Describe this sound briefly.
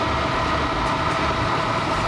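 Helicopter in steady cruise, heard from inside the cabin: a constant engine and rotor din with several unchanging high whining tones on top.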